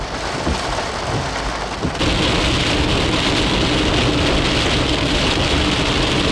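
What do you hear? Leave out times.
Rain falling on and around a vehicle, over a constant low rumble.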